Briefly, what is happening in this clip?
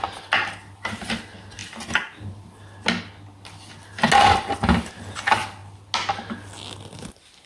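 Plastic housing halves and internal parts of a Dewalt DCN692 cordless framing nailer being handled and pulled apart: irregular clicks, knocks and rattles, with a few louder knocks.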